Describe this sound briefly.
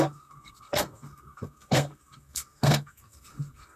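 Plastic spring clamps being released and taken off a small MDF box one at a time.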